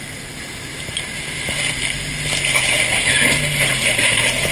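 Jeep engine pulling under load as the Jeep crawls forward over rocks, its low note rising slightly and growing steadily louder.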